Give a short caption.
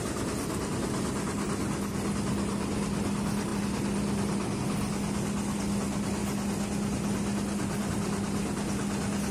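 New Holland grain combine harvester running steadily while its header cuts alfalfa: loud engine and machinery noise with a constant low drone, with no change in pace or pitch.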